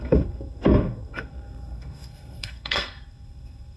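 Cut pieces of wood being handled and set down on a workbench: a few short wooden knocks, the loudest about a second in.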